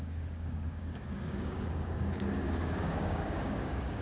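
A steady low hum with a faint rumbling background, and one sharp click about two and a half seconds in.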